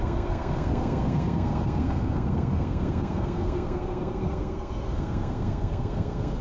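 Motorcycle riding along, its engine running under the steady rush of wind and road noise; the engine note rises as the bike picks up speed after a turn. The sound cuts off suddenly near the end.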